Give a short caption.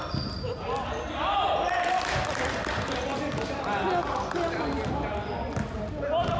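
A basketball bouncing on the court floor, repeatedly, among indistinct shouts and talk, all echoing in a large sports hall.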